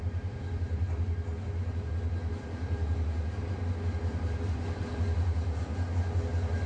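Diesel locomotive 2921 running light as it rolls slowly toward the listener: a steady low engine rumble with a faint steady whine above it, growing slightly louder as it draws near.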